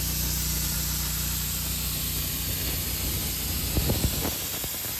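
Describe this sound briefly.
Hypertherm Powermax85 plasma cutter cutting steel plate on a CNC table.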